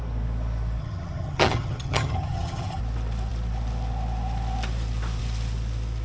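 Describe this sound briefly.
A heavy machine's engine running steadily while it pushes and grabs wood debris.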